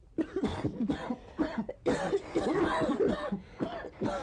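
Repeated coughing and throat clearing, a smoker's cough, starting about half a second in and going on in a quick series of loud coughs.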